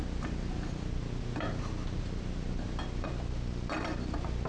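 A flywheel holder tool clicking and knocking against the fins of a small engine's flywheel as it is set in place: a few scattered light clicks, with a small cluster of them about four seconds in.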